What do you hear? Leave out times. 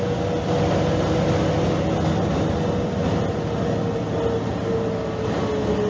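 Mercedes-Benz O345 city bus's diesel running under way.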